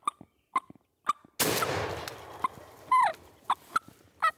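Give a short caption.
Merriam's wild turkeys calling.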